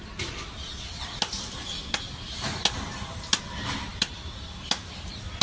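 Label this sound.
dough patting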